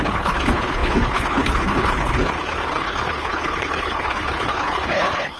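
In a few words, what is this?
tractor engine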